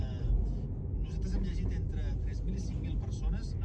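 Steady low rumble of road and engine noise heard from inside a moving car's cabin, with soft talking faintly over it.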